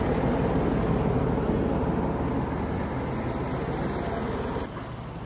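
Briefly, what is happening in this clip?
Fire hose spraying water onto a burning boat, a steady rushing hiss over the low rumble of a fire engine running and the fire itself.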